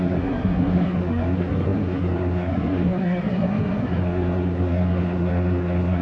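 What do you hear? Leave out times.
Electric fan running steadily on a strong setting: a constant rush of air over a steady low motor hum.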